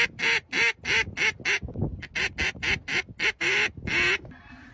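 Duck call quacking in quick short blasts, about four a second, as a black Labrador holding it in its mouth pants through it. The blasts stop about four and a half seconds in.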